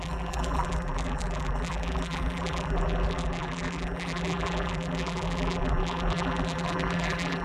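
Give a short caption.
Scania R-series truck's diesel engine running steadily.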